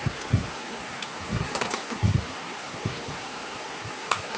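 Scattered light clicks and soft thumps of food, bamboo skewers and plastic cups being handled on a wooden table during eating, over a steady background hiss.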